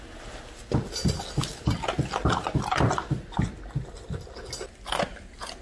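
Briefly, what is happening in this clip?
Dogs chewing and crunching mealworms from a stainless steel bowl, in irregular clusters of crisp crunches with short pauses between.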